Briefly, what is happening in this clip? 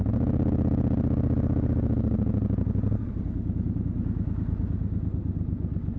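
Triumph Scrambler 1200 XC's 1200 cc parallel-twin engine pulling through city traffic, its pitch rising and dropping back several times as the bike accelerates, shifts and eases off.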